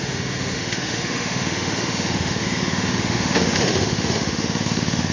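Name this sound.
lawn mower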